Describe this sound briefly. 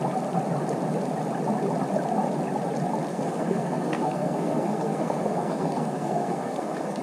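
Underwater ambient sound picked up by a camera in its housing: a steady, even noise.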